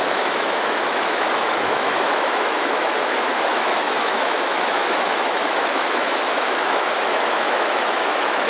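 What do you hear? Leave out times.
Fast, broken river water rushing steadily over rocky riffles close by.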